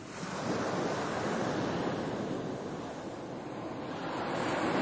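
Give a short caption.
Ocean waves washing in and drawing back.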